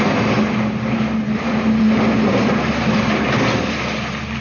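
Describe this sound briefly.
SANY excavator's diesel engine running steadily, with the bucket scraping and knocking against broken rock in the bottom of a well pit.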